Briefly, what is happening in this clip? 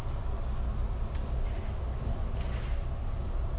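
Steady low rumble of a moving double-decker bus's engine and tyres, heard from inside on the top deck.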